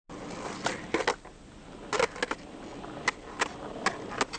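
Skateboard rolling on paving: a steady rumble of the wheels, broken by a series of sharp clacks as the board and wheels strike the ground.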